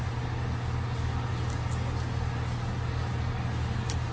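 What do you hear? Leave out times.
Steady low mechanical hum of running machinery, with a couple of faint light clicks from handling the wires.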